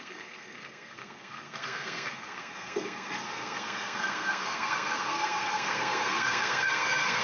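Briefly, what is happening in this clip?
Model railway train running on the track, its small electric motor whining over the rolling of wheels on rails, growing steadily louder as it approaches.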